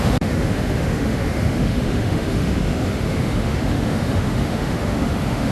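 Water rushing over rocks: a small waterfall pouring into a rock hollow and shallow rapids, making a steady rush of white water with a brief dip about half a second in.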